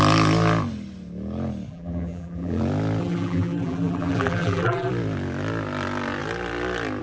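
Race UTV engine revving under throttle: the pitch rises and falls several times, then holds a steadier high run with small wobbles.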